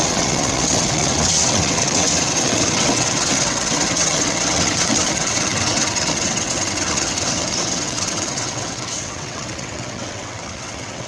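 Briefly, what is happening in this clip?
Two coupled diesel locomotives running light past on a nearby track.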